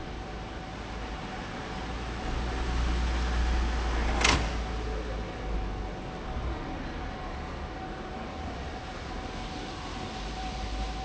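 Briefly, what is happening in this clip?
City street ambience.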